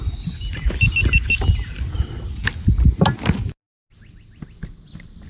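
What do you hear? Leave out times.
Irregular knocks and clatter of gear being handled in a fishing boat over a low rumble.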